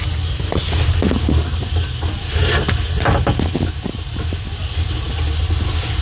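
A few light knocks and scrapes from handling inside the sink cabinet, the loudest about a second in and again around three seconds in, over a steady low hum.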